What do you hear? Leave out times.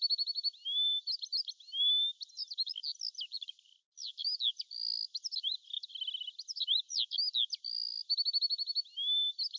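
Songbird singing: quick high chirps, rising sweeps and fast rattling trills in a phrase pattern that repeats over and over.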